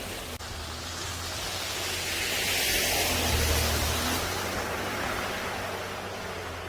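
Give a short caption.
Nissan pickup truck's engine revving up and down as it drives through muddy puddles, with water and mud splashing.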